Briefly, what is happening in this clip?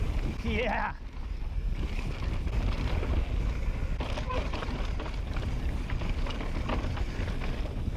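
Wind buffeting the microphone of a chest-mounted camera on a mountain bike descending dirt singletrack, with a steady low rumble from the tyres on the trail and the bike's frequent small clicks and rattles over bumps.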